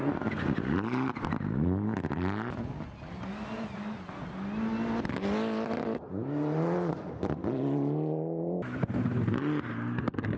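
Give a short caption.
Rally cars' engines revving hard through rising and falling gear changes as they are driven flat out on loose gravel, in a string of short passes that cut abruptly from one car to the next.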